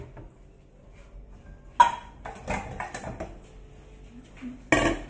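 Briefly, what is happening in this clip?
Dishes clattering in a stainless steel kitchen sink: a couple of light knocks.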